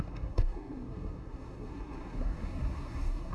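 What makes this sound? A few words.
bodily gas noise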